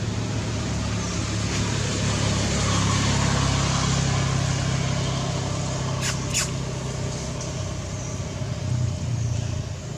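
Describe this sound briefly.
Road traffic: a motor vehicle's engine running with a steady low hum.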